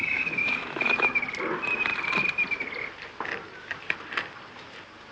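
Scattered cracks and snaps of bark and wood as elephants tear at acacia trees, over a high wavering trill that stops about three seconds in.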